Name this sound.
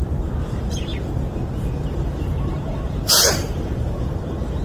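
breath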